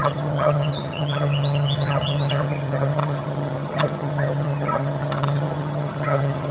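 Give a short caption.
Hunting hounds giving voice on a hare's trail.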